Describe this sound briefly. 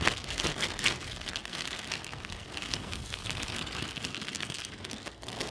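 Lay's potato chip packets crinkling and tearing open as the chips are shaken out, a dense, continuous crackle.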